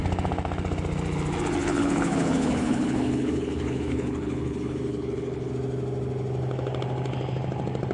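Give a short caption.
Robinson R44 helicopter flying low past with a steady drone of rotor and engine.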